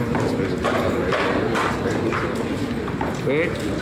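Footsteps of hard-soled shoes on a wooden stage floor, a sharp click about every half second, over a murmur of voices.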